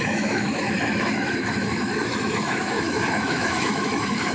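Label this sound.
combine harvester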